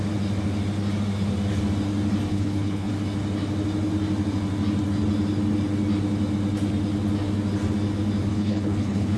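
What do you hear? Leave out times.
Steady low machine hum that holds the same pitch throughout, with faint voices in the background.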